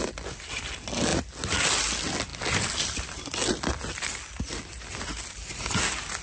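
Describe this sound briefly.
A long-handled metal digging spade chopping repeatedly into dry soil and bamboo leaf litter at uneven intervals, each strike a crunchy thud with crackling leaves, as a wild bamboo shoot is dug out.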